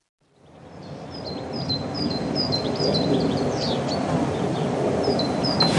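Outdoor evening ambience fading in out of silence: a low, even background hum with a bird repeatedly chirping short high notes, about three a second, growing louder.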